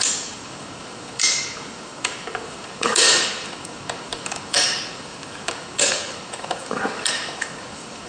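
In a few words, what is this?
brake caliper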